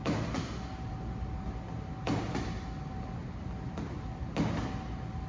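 Boxing gloves punching a hanging teardrop punching bag: two quick pairs of thuds, then a faint hit and a hard single hit near the end, over a steady hum.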